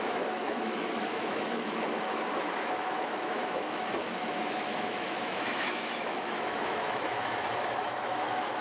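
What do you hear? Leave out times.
KTR001-series Tango Explorer diesel multiple unit pulling into the station, growing steadily louder as it comes alongside the platform.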